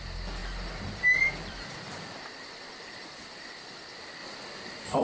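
Crickets chirping steadily in the night background. About a second in there is a short rising chirp. A low hum stops about two seconds in, and a brief low sound comes near the end.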